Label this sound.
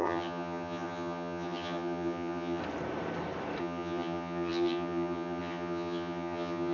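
dog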